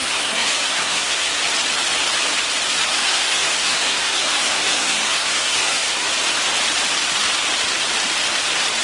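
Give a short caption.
Man-made waterfall: water pouring and splashing down a wall of stone columns in a steady, even rush.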